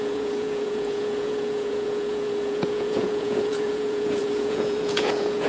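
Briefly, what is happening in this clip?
A steady electrical or mechanical hum on one unchanging pitch.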